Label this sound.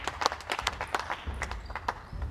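clapping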